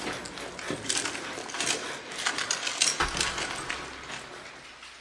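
Footsteps crunching on the loose gravel and rock of a cave floor: an uneven run of small crunches and clicks that grows fainter toward the end.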